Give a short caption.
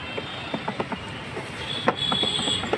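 Road traffic with a low engine rumble.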